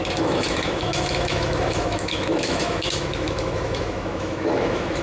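Small plastic and metal parts of a microphone mount being handled and fitted by hand: scattered light clicks and a few soft knocks, over a faint steady hum.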